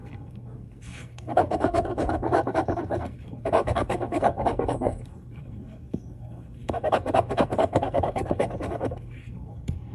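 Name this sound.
scratch-off ticket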